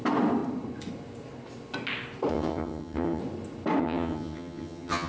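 Pool balls clacking during play: about seven sharp clicks of cue tip and balls striking, spaced irregularly, each with a short ringing tail. The last, about five seconds in, comes with a dull low thud.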